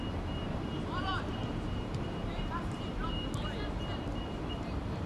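Outdoor ambience at a football pitch: a steady low rumble of city noise or wind, with distant voices of young players and a few short, faint high chirps.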